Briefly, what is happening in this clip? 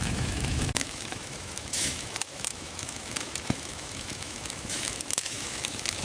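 Open wood fire crackling and popping under a whole fish grilling on a bamboo rack, with many sharp irregular snaps.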